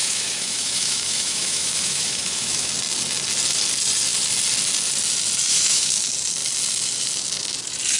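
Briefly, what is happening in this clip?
Bison tomahawk steak sizzling steadily in oil on a griddle plate heated to about 560 degrees, a hard high-heat sear.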